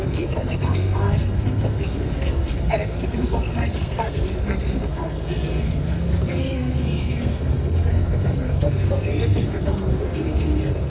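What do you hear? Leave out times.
Steady low rumble of a coach bus's engine and road noise, heard from inside the passenger cabin while the bus is moving.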